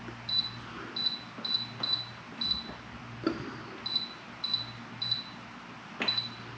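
Electric pressure cooker's control panel beeping as its time buttons are pressed: a string of short, high beeps on one pitch, some in quick pairs, with a few sharp clicks of handling between them.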